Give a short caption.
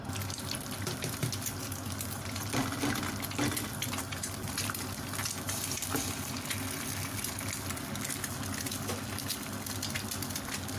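Eggs frying in hot oil in a small nonstick pan, sizzling steadily with quick spitting crackles.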